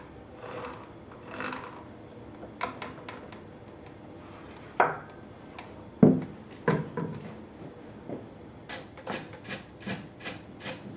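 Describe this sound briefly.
Handling noise from working on a circular saw: a dozen or so separate clicks, knocks and light rubs of parts being moved and set down.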